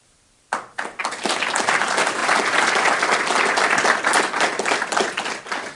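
Audience applauding. It starts about half a second in and fades out near the end.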